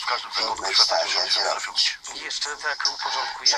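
Speech only: talk-radio voices played back through a small portable speaker.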